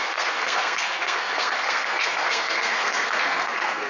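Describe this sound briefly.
An audience applauding a choir's performance.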